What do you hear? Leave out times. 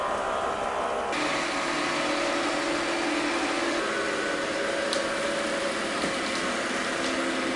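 Ecovacs Deebot X1 Omni robot vacuum running with a steady whir and a few faint clicks.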